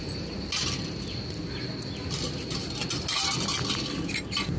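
Light taps and clinks on a stainless steel plate as leaves and fingers are set down on it, with a few sharper clicks, the loudest about a second in and just past three seconds.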